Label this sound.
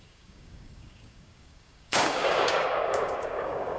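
rifle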